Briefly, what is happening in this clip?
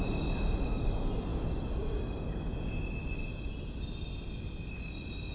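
Steady chorus of insects trilling at several high pitches, over a low, even background noise.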